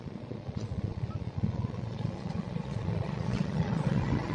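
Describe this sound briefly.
Yamaha motor scooter's engine and road noise while riding.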